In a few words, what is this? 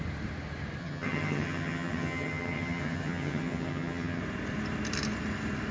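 construction machinery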